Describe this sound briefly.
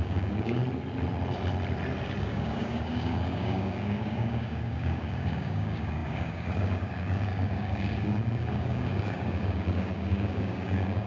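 Racing trucks' turbodiesel engines running hard as several trucks race past on a wet track, their pitch rising and falling with the revs.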